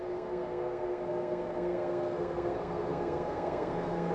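Motor drive of a fire truck's powered rear stairway running steadily as the stairway lifts to open the storage compartment beneath it: a continuous mechanical hum with a steady whine, growing slightly louder as it goes.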